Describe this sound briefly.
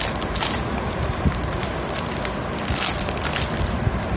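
Clear plastic packaging bag crinkling and crackling in irregular bursts as a sealed flip phone cover is handled and turned over, with light handling of cardboard boxes.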